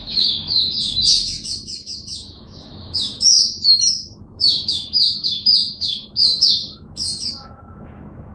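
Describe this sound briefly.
White-eye (mata puteh) singing: long runs of rapid, high twittering notes.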